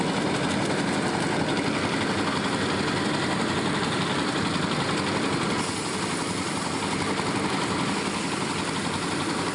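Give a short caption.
Small rice (paddy) threshing machine running steadily.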